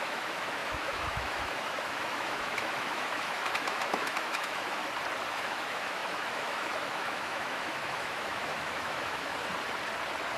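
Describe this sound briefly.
Mountain stream water rushing steadily over rock.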